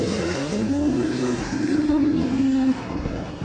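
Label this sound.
dirt bike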